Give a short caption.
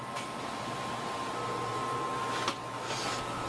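Steady hum of running machinery with a high, even whine, broken by a few short clicks and knocks.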